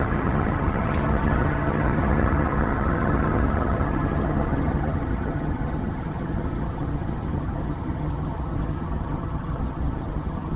Berlin: Vermessungspunkt Friedelstraße / Maybachufer - Klangvermessung Kreuzkölln ::: 22.02.2013 ::: 02:44
Berlin, Germany, 22 February